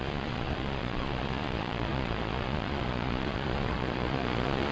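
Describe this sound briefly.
Steady rush of surf breaking along a sandy beach.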